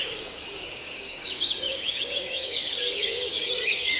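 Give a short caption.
Several songbirds singing at once in a forest, a dense chorus of chirps, quick trills and rapidly repeated high phrases that swells and fades in waves.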